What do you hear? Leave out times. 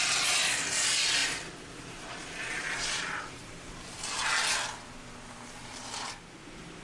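Aerosol can of expanding sealant foam hissing as foam is sprayed out.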